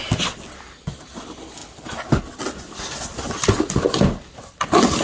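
A dog nosing and pawing at a cardboard box, giving irregular knocks and scuffs, the loudest about four seconds in.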